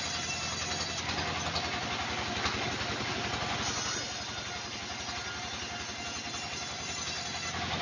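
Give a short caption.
Engine-driven vertical band sawmill running steadily, with its band saw cutting timber in repeated passes.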